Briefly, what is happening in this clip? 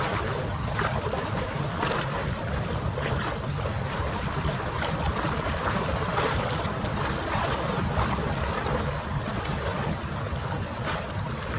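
Wind buffeting the microphone in irregular gusts over a low, steady rumble of harbour water ambience, with the audio played back sped up.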